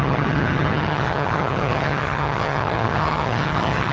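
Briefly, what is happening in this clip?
JF-17 Thunder fighter's Klimov RD-93 afterburning turbofan at high power.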